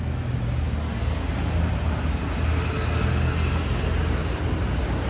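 Road traffic: a steady low rumble with a passing vehicle swelling a little around the middle.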